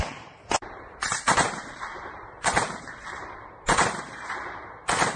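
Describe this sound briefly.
Assault rifle gunfire.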